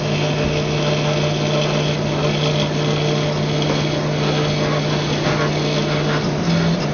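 Prusa i3 MK3 3D printer's stepper motors whining steadily during a mesh bed leveling probe run, the pitch stepping up briefly near the end.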